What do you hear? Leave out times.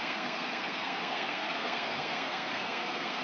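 Shallow rocky river rushing over small rapids and cascades: a steady, even rush of water.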